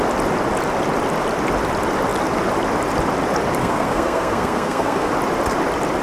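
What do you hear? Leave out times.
A shallow, rocky stream flowing over and around stones, a steady rush of water with no breaks.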